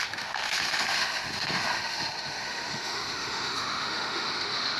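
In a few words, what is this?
van engine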